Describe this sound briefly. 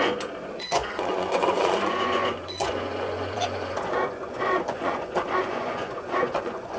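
Cricut Explore Air 2 cutting machine engraving acrylic with its metal engraving tip: the carriage and roller motors whir, changing pitch as the head moves, with a few brief breaks.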